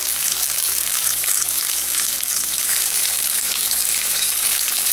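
Breaded perch fillets and roe frying in plenty of hot vegetable oil in a pan: a steady sizzle of fine crackles.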